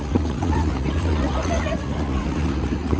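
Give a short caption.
Public ice rink crowd: many people chattering in the background while skate blades scrape and glide on the ice, over a steady low rumble.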